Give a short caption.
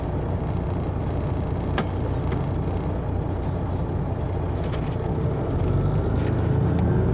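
Detroit Diesel Series 60 diesel engine of a 2002 MCI D4000 coach, heard from the rear seat inside the bus.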